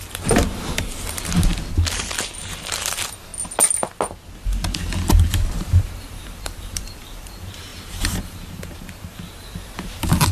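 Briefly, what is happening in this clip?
Close handling noises: scattered sharp clicks and knocks with light metallic jingling, and a few low thumps.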